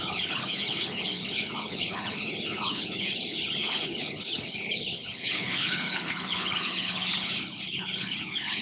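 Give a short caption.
Otters chirping with a dense, continuous run of high-pitched squeaks while they play and eat in a shallow tub of water.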